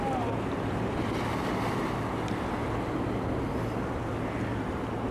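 Steady wash of sea surf and wind, with wind buffeting the microphone, and a brief low bump near the end.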